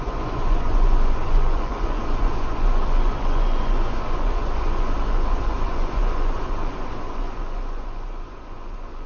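Car driving slowly on a concrete road, heard through a dash cam inside the cabin: a steady low engine and road rumble with an even hiss. It grows a little louder about a second in and fades somewhat near the end.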